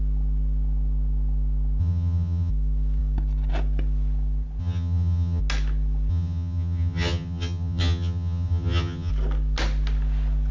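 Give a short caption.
Plastic CD jewel cases being handled on a wooden desk: a dozen or so sharp clicks and clacks as cases are closed, picked up and set down.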